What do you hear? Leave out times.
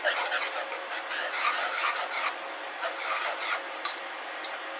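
Wire whisk scraping rapidly around a metal saucepan, mixing cream into thickening cranberry gravy.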